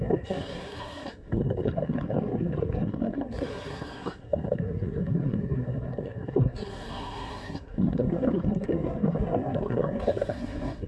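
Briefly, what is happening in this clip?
Scuba diver breathing through a regulator underwater: a short hissing inhale.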